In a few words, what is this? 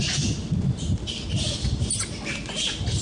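animal calls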